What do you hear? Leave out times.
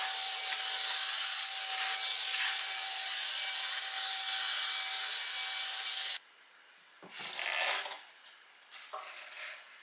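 Vacuum cleaner running with a steady motor whine over a rushing airflow noise, being pushed over the floor.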